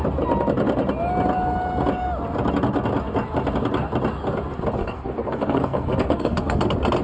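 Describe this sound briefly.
Onboard sound of the Corkscrew steel roller coaster train riding its track: a steady dense rumble and rattle with wind on the microphone.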